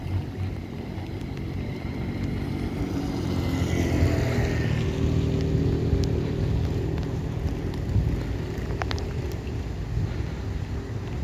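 A motor passing by: a low engine hum that swells to its loudest about three and a half to four and a half seconds in, with a faint falling whine as it passes, then fades slowly, over a low rumble of wind on the microphone.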